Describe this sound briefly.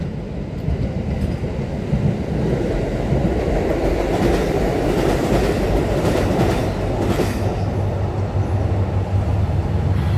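A DF200 diesel-electric freight locomotive approaches and passes close by.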